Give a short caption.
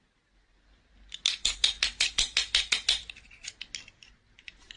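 Small plastic dolls and their clip-on plastic dresses clattering against each other and the bowl as they are rummaged through and handled, in several separate bursts, some of them quick runs of sharp clicks.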